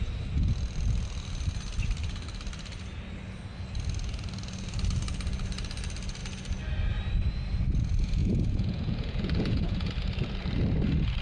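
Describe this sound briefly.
Wind buffeting an action camera's microphone outdoors on the water, an uneven low rumble that comes and goes in gusts, with faint high chirping sounds over it.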